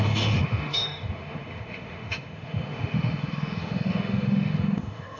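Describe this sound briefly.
A low, uneven engine rumble with a few sharp metallic clicks, one of them ringing briefly.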